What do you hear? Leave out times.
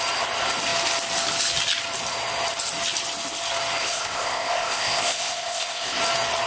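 Vacuum cleaner running steadily, with the crunchy crackle of confetti and grit being sucked up off a shag rug.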